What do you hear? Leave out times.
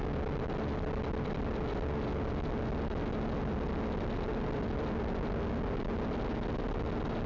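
Motors and propellers of a small camera-carrying drone heard from on board: a very loud, steady whine over heavy buzzing noise.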